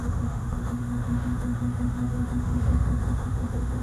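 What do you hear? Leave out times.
A 1952 Morris Minor driving along, heard from inside the car: a steady low engine drone with road noise.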